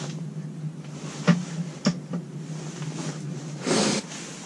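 Handling and rustling of clothing and fishing gear, with two sharp clicks around one and a half seconds in and a brief rubbing hiss of hands together about three and a half seconds in, over a steady low hum.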